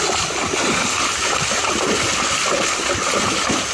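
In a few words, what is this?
horse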